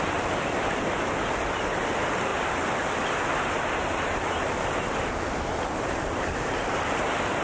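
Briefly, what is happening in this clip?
Steady wash of breaking surf rolling in over a shallow sandy beach, with a faint low steady hum underneath in the later part.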